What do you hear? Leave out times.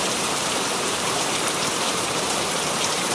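Steady rain: an even, unbroken hiss with fine patter of individual drops.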